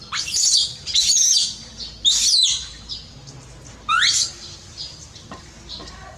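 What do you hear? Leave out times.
Baby macaque crying in distress.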